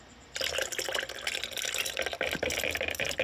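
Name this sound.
liquid pouring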